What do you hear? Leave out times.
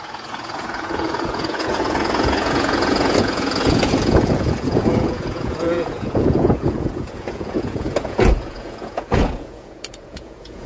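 Wind and movement outside a truck.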